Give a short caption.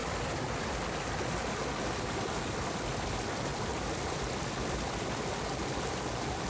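Water rushing steadily down a rocky stream channel and a small waterfall splashing into a pool.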